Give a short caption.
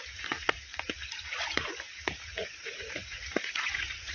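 Rain falling, with large drops striking close by in sharp, irregular taps over a steady hiss.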